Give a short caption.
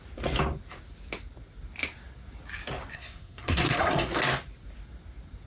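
Irregular clicks and taps.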